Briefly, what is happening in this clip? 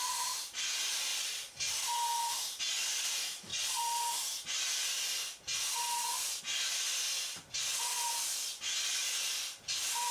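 Hand air pump inflating a large inflatable flamingo float.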